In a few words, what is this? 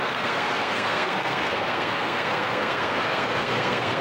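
waterfall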